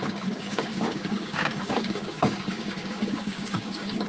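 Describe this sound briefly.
A few sharp knocks and thumps of feet and rubber boots on a bamboo slat floor as the boots are pulled on, over a steady low background hiss.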